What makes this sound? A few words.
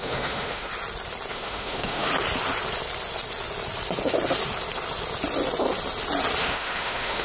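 ladle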